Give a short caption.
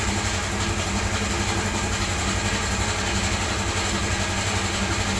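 A steady, low mechanical drone, like an engine idling, holding even throughout with no distinct knocks or clicks above it.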